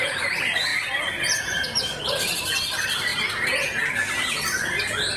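White-rumped shamas singing without a break, a dense tangle of overlapping whistles, rapid rising and falling phrases and harsh chatters from several caged birds at once.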